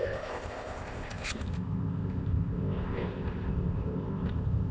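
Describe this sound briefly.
Electric drivetrains of 1/10-scale RC rock crawlers whining in short bursts as they crawl, with scattered clicks, crunches and scrapes of tyres and chassis on sandstone and grit, over a steady low rumble of wind on the microphone.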